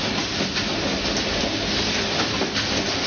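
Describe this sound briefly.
Passenger coaches of a train rolling past close by.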